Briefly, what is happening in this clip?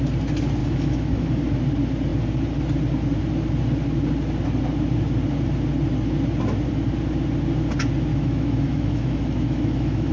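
Steady low mechanical rumble with a hum.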